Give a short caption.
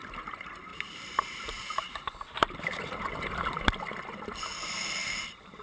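Underwater sound from a scuba diver's camera: steady muffled hiss of the regulator.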